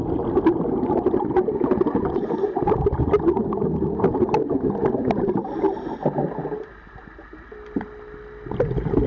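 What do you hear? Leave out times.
Scuba diver breathing underwater through a regulator.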